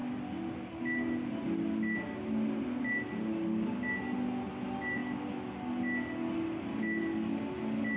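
Workout timer counting down to the start of a set: a short high beep once a second, eight times, over lower notes that change pitch every half second or so.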